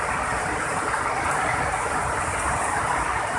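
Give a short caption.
River in flash flood, a muddy torrent pouring over a concrete weir: a steady, dense rush of water.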